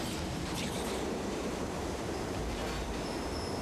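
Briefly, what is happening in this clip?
Subway train running, heard from inside the car: a steady loud rumble.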